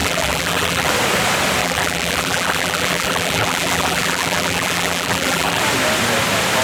E 53rd St, New York, NY, USA - Artificial Waterfall at 601 Lex Ave
Sounds from the artificial waterfall at 601 Lex Ave recorded at street level, with sounds of traffic bleeding into the sounds of the water.
This waterfall is relatively new and substitutes the original and much bigger artificial waterfall/fountain designed by Hideo Sasaki in the 1970s. The original goal of this waterfall feature was to "mask much of the street noise and add to the feeling that the passerby is free from the congestion of the street (1977)."
New York, United States, 23 August 2022, 10:30